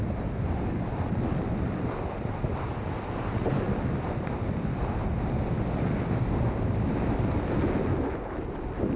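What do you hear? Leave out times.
Wind buffeting the action camera's microphone over the hiss and chatter of a ski or snowboard running on groomed snow at speed.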